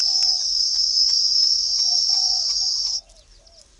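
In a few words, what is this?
insect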